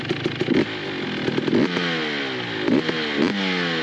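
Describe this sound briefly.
Enduro dirt bike riding past a few times, its engine revving up and down so the pitch keeps rising and falling, loudest as it passes close.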